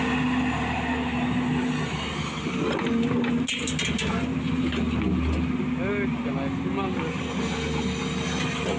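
JCB excavator's diesel engine running steadily under hydraulic load as the bucket swings over and dumps wet sand into a steel dumper body. A cluster of sharp clanks comes about two and a half to four seconds in.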